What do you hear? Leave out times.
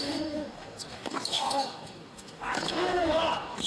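Tennis rally.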